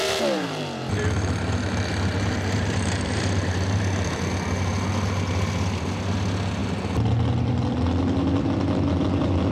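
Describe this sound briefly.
Pro Stock 4x4 pulling truck's big-block V8, fed by a single four-barrel carburettor, at full throttle pulling a weight-transfer sled.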